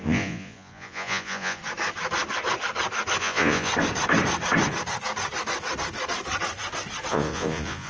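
Metal scraper blade scraping dried grey residue off the surface of a green GRC mould in quick, repeated strokes. A few heavier knocks come at the start.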